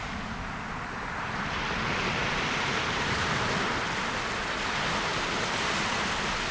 Holkham Beach, Holkham, Norfolk, UK - Waves breaking on shore
Waves breaking on the sea shore. Recorded on a Zoom H1n with two Clippy EM272 mics each clipped into a side pocket of a backpack.
East of England, England, United Kingdom, 12 September 2021, 16:44